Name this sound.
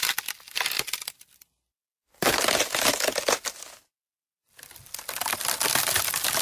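foliage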